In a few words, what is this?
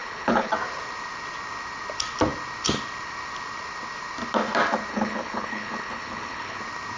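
room tone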